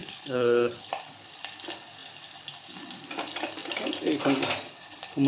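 Sliced onions frying in hot oil in a clay pot: a steady sizzling hiss.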